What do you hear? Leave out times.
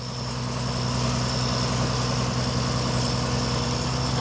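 The Cummins 5.9-litre inline-six diesel of a 2003 Blaw-Knox PF-5510 asphalt paver running at a steady speed. A steady high whine sits above the engine note.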